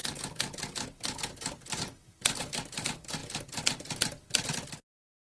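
Typewriter keys clacking, about five keystrokes a second, with a half-second pause midway, stopping a little after four and a half seconds in.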